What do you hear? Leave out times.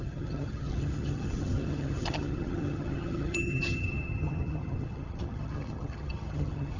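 City street traffic passing with a steady low rumble.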